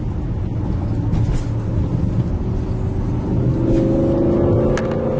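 Car engine and road noise heard from inside the cabin of a fast-running car: a steady low drone, with the engine note rising in pitch as it accelerates from about three and a half seconds in. A single sharp click about five seconds in.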